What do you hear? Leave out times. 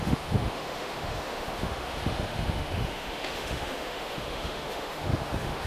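The Chewuch River at peak spring flow, rushing as a steady wash of white noise, with wind buffeting the microphone in low gusts.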